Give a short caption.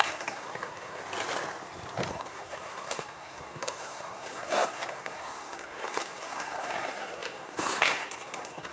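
Skateboard wheels rolling steadily on the smooth concrete of a skatepark bowl, with several sharp knocks from the board and trucks.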